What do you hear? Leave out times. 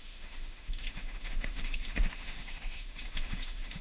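Close handling noise of an angler setting the hook and pulling in line at an ice-fishing hole.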